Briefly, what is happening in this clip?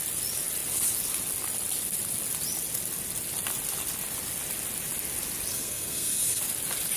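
Chicken feet frying in a blackened pot, a steady sizzle, with a wooden spoon knocking and scraping against the pot in two spells of stirring.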